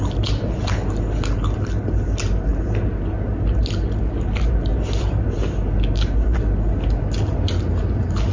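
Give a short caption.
Close-miked eating of grilled chicken: wet chewing and biting with many short mouth clicks and occasional crunches, over a low steady hum.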